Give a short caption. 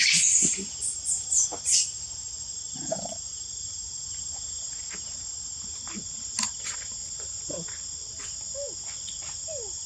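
Steady high-pitched drone of insects.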